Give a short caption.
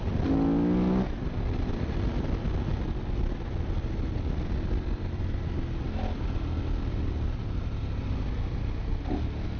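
KTM 1190 Adventure R's V-twin engine, running through an Akrapovic muffler with its baffles removed, revving up and easing off again and again as the bike is ridden, over a steady low rumble of wind and ground noise.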